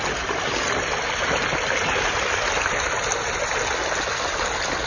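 Snowmelt and rainwater running steadily down a narrow trench dug through snow and spilling out across pavement: a continuous stream of flowing water.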